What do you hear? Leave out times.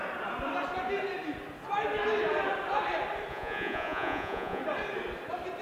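Several voices shouting and calling out across a large hall, overlapping and echoing, with a few dull thuds among them.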